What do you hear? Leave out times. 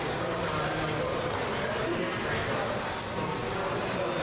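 High-pitched whine of several 1/10-scale electric RC touring cars with 21.5-turn brushless motors. The whine glides up and down over and over as the cars accelerate and brake around the track. Voices run underneath.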